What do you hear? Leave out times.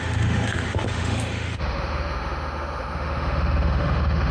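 Truck engine idling steadily, with a few sharp metallic clicks from a wrench winding out the caging (release) bolt of an air-brake spring chamber to free a locked-up brake.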